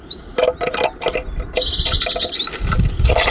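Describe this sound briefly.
A small bird, an azure tit, fluttering inside a wooden slatted cage, its wings and feet giving scattered clicks and knocks against the bars.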